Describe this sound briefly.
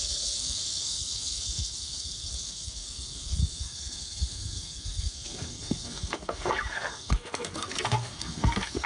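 Insects giving a steady, high-pitched drone that slowly fades.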